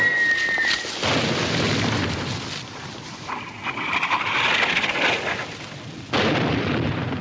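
Artillery shells bursting: two heavy blasts about five seconds apart, each dying away in a long rumble. The first comes just after a falling whistle.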